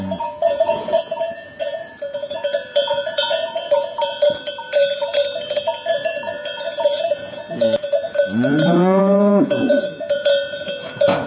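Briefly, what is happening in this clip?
Cowbells worn by cattle clank and ring without pause as the animals move.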